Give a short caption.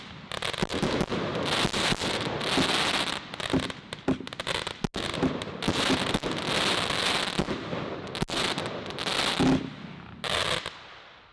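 A big firework firing: continuous dense crackling from its crackling golden bouquet, with crackling pink, blue and gold star bursts overhead.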